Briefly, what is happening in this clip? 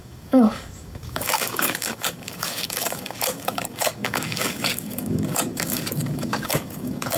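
A large mass of mixed slime squished and kneaded by hand in a plastic tub, making sticky, wet crackles and pops.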